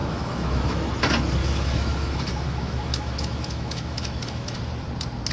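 Light clicks and taps from handling small parts and tools, with one sharper knock about a second in and a quick irregular run of clicks in the second half, over a steady low background hum.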